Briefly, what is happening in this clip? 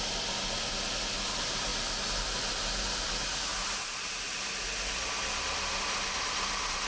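AmeriBrade belt grinder running with a steady hiss as a hardened steel knife blade, clamped in a grinding jig, is ground against the abrasive belt.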